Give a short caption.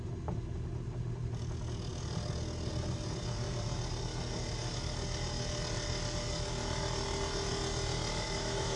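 Rikon mini wood lathe running with a steady motor hum.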